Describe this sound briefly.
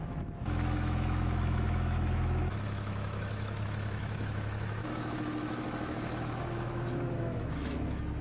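Zetor 5211 tractor's three-cylinder diesel engine working in the field, heard in several spliced takes whose engine note changes abruptly from one to the next.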